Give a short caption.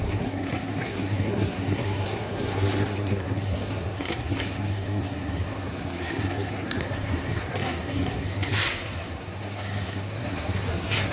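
Homemade mini cement mixer, a blue plastic drum turned by an electric motor on a steel stand, running with a steady low hum and rumble and a few sharp clicks.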